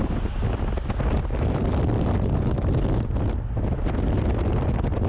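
Strong wind buffeting the microphone: a loud, uneven rumble with gusty flutter.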